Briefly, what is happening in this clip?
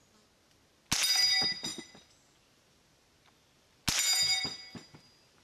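Smith & Wesson M&P15-22 semi-auto rifle firing CCI Quiet .22 LR rounds.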